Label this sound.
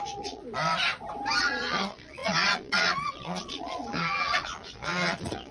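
goose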